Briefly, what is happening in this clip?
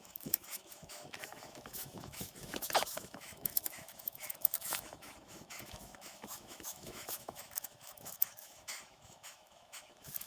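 Footsteps on rock: irregular clicks, knocks and scuffs of boots.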